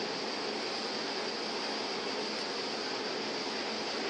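Clear margin saw machine running idle with no wood fed: its spindle motor and 180 mm saw blade spin with a loud, steady whir.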